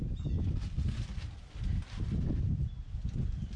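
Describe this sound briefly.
Wind buffeting the microphone in uneven, rumbling gusts, with brief rustles and light knocks as a riding-mower sunshade's mesh screen is pulled over its frame.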